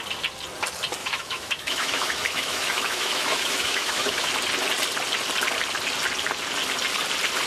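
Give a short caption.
Crucian carp deep-frying in a large wok of hot oil.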